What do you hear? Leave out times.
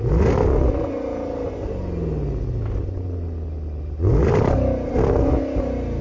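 Range Rover Velar SVAutobiography's supercharged 5.0-litre V8 heard at the exhaust tips: revved in about six short, sharp blips that fall back to a burbling idle.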